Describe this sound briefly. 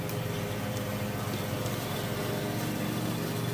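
Steady low machine hum with a few faint steady tones above it, unchanging throughout.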